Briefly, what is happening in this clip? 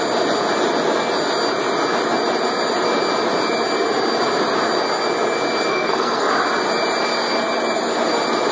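Leaf blower running steadily: a loud, even rush of air with a steady high whine over it.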